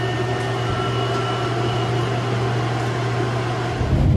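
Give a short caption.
A steady low mechanical hum.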